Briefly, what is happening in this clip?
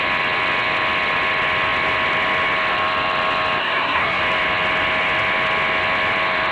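Zündapp M50 Bergsteiger moped's 50 cc two-stroke single-cylinder engine running steadily under way, loud and at a near-constant pitch.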